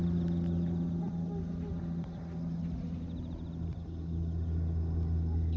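Steady low drone of an aeroplane flying overhead, one even hum with no change in pitch.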